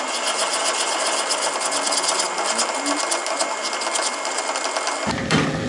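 Plastic spoon stirring a thickening rice-flour paste fast in a nonstick pan, a rapid, even clatter of spoon against pan, with a sharper knock near the end. The paste is nearly cooked through, being beaten smooth of lumps as it sets thick.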